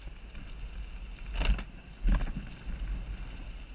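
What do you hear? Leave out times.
Mountain bike riding on a trail, heard through a helmet-mounted action camera: wind rumbling on the microphone and tyres rolling over dirt.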